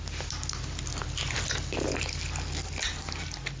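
Close-miked soft clicks and sticky smacks, scattered irregularly, from a giant gelatin gummy candy held at the mouth and handled, over a steady low hum.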